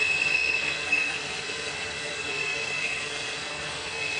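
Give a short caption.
Intermodal freight cars rolling through a sharp curve: a steady rumble of wheels with high-pitched wheel squeal from the flanges grinding on the curving rail.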